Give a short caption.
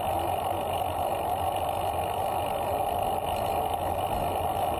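Steady wind and road noise from riding a bicycle on a paved trail, heard on a bike-mounted action camera: wind on the microphone and tyre hum on the pavement.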